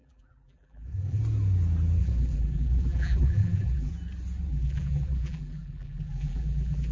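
Motor vehicle engine running close by, coming in suddenly about a second in, loud and low, its pitch rising and falling as it revs.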